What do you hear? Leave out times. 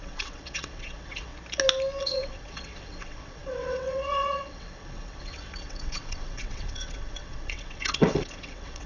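A tabby cat eating dry kibble from a plate, with sharp crunching clicks as it bites.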